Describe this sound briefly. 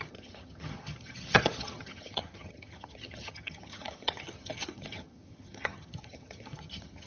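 Knife cutting through raw sweet potato onto a plastic cutting mat, mixed with a deer biting and crunching raw sweet potato pieces, in irregular sharp clicks and crunches.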